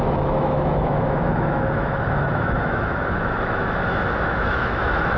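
Self-serve car wash pressure wand spraying water onto a car: a steady rush of spray.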